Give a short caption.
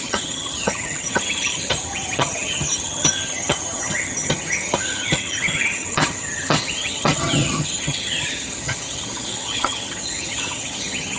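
Kitchen knife chopping tomatoes on a wooden cutting board.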